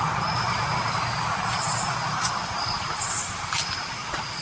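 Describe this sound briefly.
A passing vehicle fading away into the distance, leaving insects chirping steadily in short repeated pulses.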